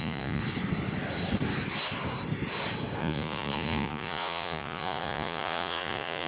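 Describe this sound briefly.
Boeing 767-300F freighter's twin General Electric CF6 turbofans running with a steady jet whine as the plane taxis onto the runway.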